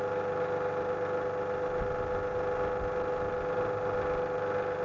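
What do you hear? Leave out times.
Pump pressurising a water-filled test chamber, running steadily with a constant hum as the pressure climbs toward 12 bar.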